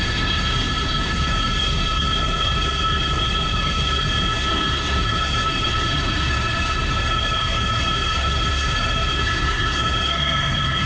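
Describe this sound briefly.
Helicopter cabin noise in flight: a steady low rumble from the rotor and engine with several steady high whine tones over it, unchanging throughout.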